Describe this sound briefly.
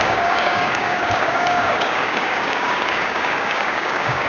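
Large theater audience applauding.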